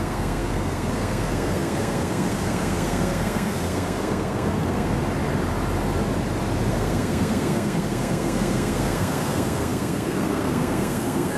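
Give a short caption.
VIAS Alstom Coradia LINT diesel multiple unit running along the platform past the listener: a steady mix of diesel engine drone and wheels rolling on the rails, with a low hum underneath.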